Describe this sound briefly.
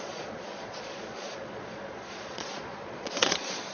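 Handling noise close to the microphone.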